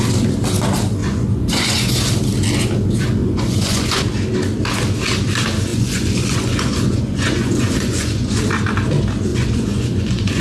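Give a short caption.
Scissors snipping through paper in short, irregular cuts, with the sheet rustling as it is turned.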